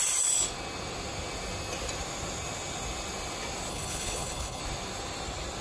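A burst of compressed air hissing out for about a second near the start, then a steady quieter hiss: instrument air venting from a Fisher 4160 pneumatic pressure controller while its output is being adjusted.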